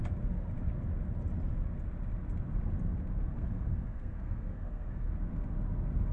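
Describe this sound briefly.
Steady low rumble of a moving vehicle's engine and tyres on a paved road, heard from inside the cab.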